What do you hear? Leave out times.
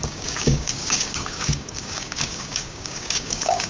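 Hands kneading soft yeast dough in a ceramic bowl: irregular wet slaps, squelches and light knocks as the dough is pressed, folded and pushed against the bowl, with oil being worked in.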